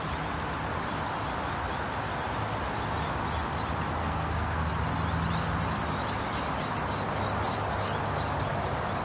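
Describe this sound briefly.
Steady rushing noise of the flooded river's fast-flowing water, with a low rumble underneath.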